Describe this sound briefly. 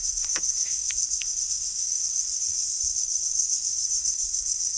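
Steady, high-pitched chorus of insects.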